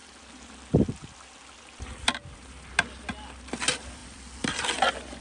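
A ladle knocks and scrapes against a large aluminium cooking pot while brinjal masala is stirred, a string of sharp clicks over a steady hiss. There is a dull thump about half a second in.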